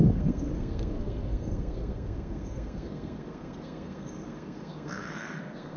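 Feral pigeon wings clatter as one takes off low over the puddle at the start. Then come short high chirps from a small bird, about once a second for the first few seconds, and a harsh bird call about five seconds in.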